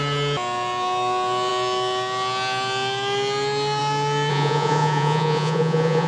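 DeWalt benchtop thickness planer running with a steady high whine. About half a second in, the pitch drops sharply as the cutterhead bites into a glued-up hardwood panel, then climbs slowly back up over the next five seconds as the board feeds through and the load eases.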